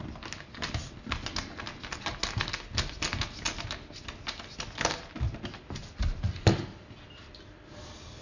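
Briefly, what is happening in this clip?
Small screwdriver driving screws into the metal case of a network switch, a rapid run of light clicks and ticks. It comes in two bursts, one per screw.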